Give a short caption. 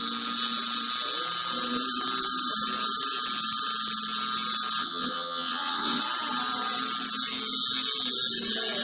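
Electric tattoo machine buzzing steadily as it lines a stencilled design on the skin of a calf, with a steady high-pitched whine. A fainter, wavering sound sits underneath.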